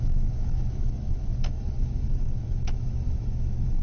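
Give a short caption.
Car driving slowly through deep snow, heard from inside the cabin: a loud, steady low rumble of engine and tyres.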